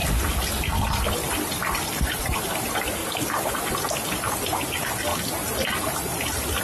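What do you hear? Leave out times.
Small rocky stream splashing and trickling over low cascades, with many small drips and splashes. A few low rumbles swell and fade.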